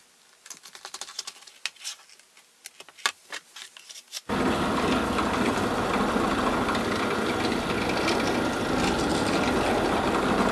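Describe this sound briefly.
Benchtop drill press running steadily with a thin bit over the leather sheath, used to drill holes through the thick leather.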